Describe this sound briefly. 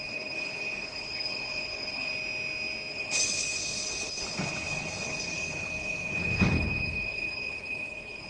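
Heavy vehicle noise: a steady high whine.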